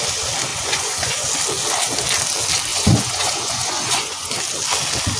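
Tomato-onion masala sizzling gently in a wok while a spatula stirs and scrapes through it, with small clicks of the spatula on the pan and one duller knock about two and a half seconds in.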